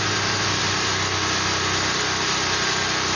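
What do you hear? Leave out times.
Small Central Machinery 5-speed 8-inch bench drill press running with a steady motor hum while its bit is fed into a metal bar.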